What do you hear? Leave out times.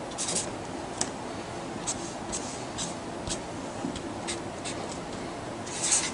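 Handwriting on paper with a pen or pencil: short scratchy strokes at an irregular pace, with brief pauses between groups of strokes.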